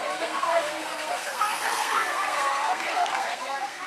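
A group of children's high voices shouting and calling out over one another.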